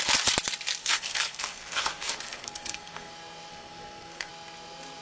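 The wrapper of a 2011 Topps Finest football card pack being torn open and crinkled in the hands. It is a dense crackly rustling for about three and a half seconds, then it stops, leaving a faint tick or two.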